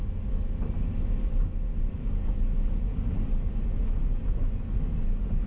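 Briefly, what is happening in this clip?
Volvo EC220 excavator's diesel engine running steadily, heard from inside the cab as a low, even rumble, with a couple of faint clicks.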